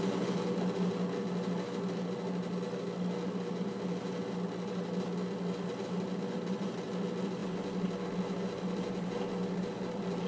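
Drill press running steadily, its bit boring a hole through a mild steel pommel: an even motor hum with a light cutting noise.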